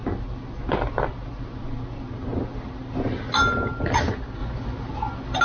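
A few light clinks and knocks of a dish being handled, two of them ringing briefly, about three and a half seconds in and again near the end.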